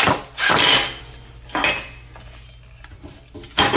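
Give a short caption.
Stainless steel bolts, lock washers and nuts being fastened through a steel bracket and crash bar with a hand wrench. The metal clicks and clatters in short bursts, with pauses between them.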